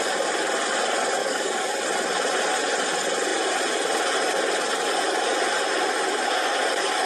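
V-22 Osprey tiltrotor's engines and rotors running steadily in a hover, heard as an even rushing noise. It is played back through a screen's small speaker, so it comes out thin, with no deep bass.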